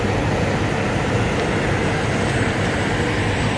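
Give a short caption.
Boat engine running steadily, a continuous low rumble with water and wind noise over it.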